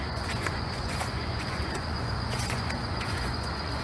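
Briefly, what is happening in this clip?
A faint, steady high-pitched insect drone from the woods, with a few soft footsteps on the dirt trail.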